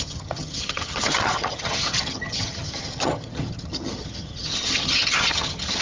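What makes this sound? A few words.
paper handling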